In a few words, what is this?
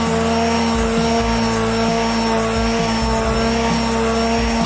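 palm sander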